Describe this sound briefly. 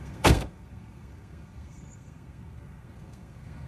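Low, steady rumble of a car interior.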